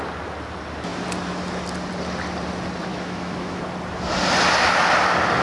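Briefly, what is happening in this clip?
Sea waves washing against a concrete pier.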